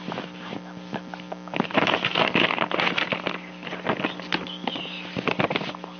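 A sheet of paper handled close to the microphone: rustling and crinkling with scattered finger taps and clicks on it, busiest about one and a half to two and a half seconds in, over a steady electrical hum.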